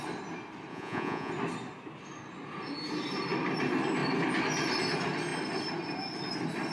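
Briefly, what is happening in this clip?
Demolition excavator working: engine rumble mixed with high-pitched metallic squealing and grinding that swells and fades.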